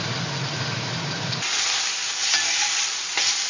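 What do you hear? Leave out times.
Ox cheeks sizzling as they sear in oil in a cast iron casserole.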